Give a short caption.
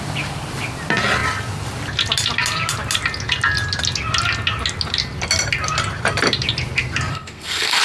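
Chickens clucking, with scattered clicks and knocks of handling.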